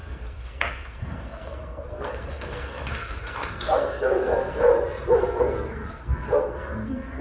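Miniature poodle puppy barking in a string of short barks through the second half, after one sharp knock about half a second in.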